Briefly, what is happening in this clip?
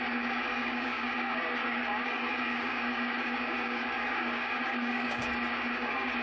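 CB radio speaker putting out a keyed carrier with no voice on it: a steady hiss with a constant low hum, which comes on abruptly with a click.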